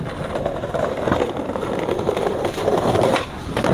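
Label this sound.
skateboard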